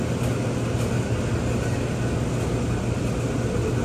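Steady low mechanical hum and rumble with no distinct events.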